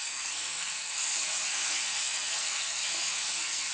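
Diced vegetables and tomato sizzling in hot oil in a steel kadhai: a steady high hiss that gets a little louder about a second in.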